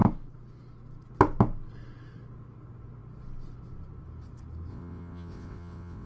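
A stack of trading cards being slid and flicked through in gloved hands: a few sharp snaps in the first two seconds, then light rustling and ticks as the cards move.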